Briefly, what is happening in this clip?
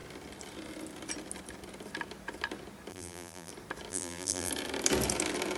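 Engine oil trickling from the sump drain hole as the drain plug is unscrewed by hand, with faint clicks of the plug turning.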